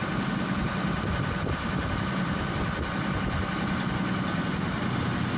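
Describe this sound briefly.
Ward LaFrance M1A1 wrecker's Continental six-cylinder engine running steadily while it powers the winch on a heavy straight-line pull of a 55-ton tank.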